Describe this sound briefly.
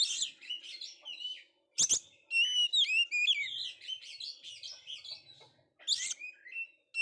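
Male oriental magpie-robin (kacer) singing persistently: varied phrases of clear gliding whistles and rapid chirps, broken by short pauses, with a few sharp clicks among them.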